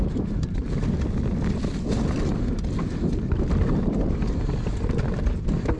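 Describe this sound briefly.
Wind rushing over the camera microphone as a GT Force Pro mountain bike rolls fast down a dirt trail covered in dry leaves, with tyre noise and the bike knocking and rattling over bumps.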